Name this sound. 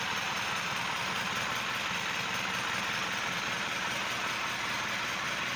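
diesel engine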